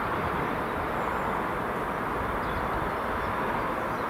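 Colas Rail Class 70 diesel locomotive approaching far off: a steady, distant rumble and hiss, with faint birds chirping.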